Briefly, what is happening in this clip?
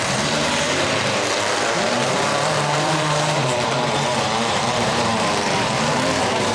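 Economy compact demolition derby cars' engines revving hard and steadily, the pitch rising and falling as the drivers get on and off the throttle.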